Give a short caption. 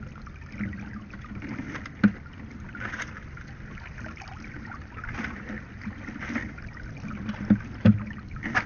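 Wet cottonii seaweed being hauled out of the sea by hand into a small boat: water splashing and dripping off the heaped seaweed, with a few sharp knocks at irregular moments.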